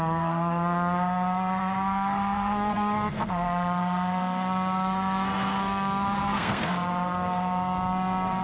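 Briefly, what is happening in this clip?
Formula Mazda race car's rotary engine under hard acceleration.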